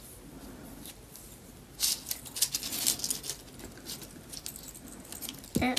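Adhesive tape being pulled and wrapped around the plastic spoon handles of an egg shaker: a run of irregular crackly ticks that starts about two seconds in.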